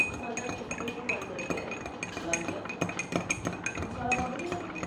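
Metal spoon stirring liquid in a drinking glass, clinking repeatedly against its sides.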